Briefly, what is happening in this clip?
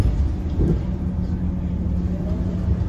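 Scania K230UB bus's diesel engine running, heard from inside the passenger cabin as the bus slows and pulls in to a stop, with a steady engine hum.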